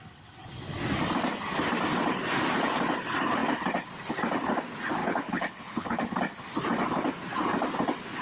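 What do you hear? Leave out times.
Electric commuter train passing close by, its wheels clacking over the rail joints in a long run of beats.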